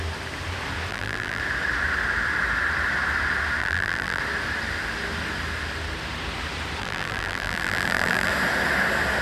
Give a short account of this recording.
Nauener Platz in Berlin was recently remodeled and reconstructed by urban planners and acousticians in order to improve its ambiance – with special regard to its sonic properties. One of the outcomes of this project are several “ear benches” with integrated speakers to listen to ocean surf or birdsong.